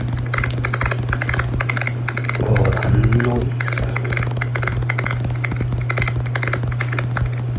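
Rapid, irregular clicking, like keys or small tapping parts, over a steady low hum, with a brief murmur of a voice about two and a half seconds in.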